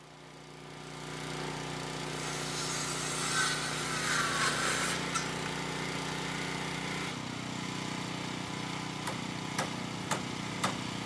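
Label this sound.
hammer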